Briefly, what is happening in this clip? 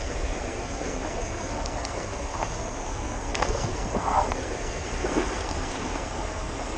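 Shallow rocky creek running over a riffle: a steady rush of water.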